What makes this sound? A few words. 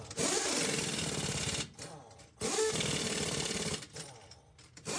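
impact wrench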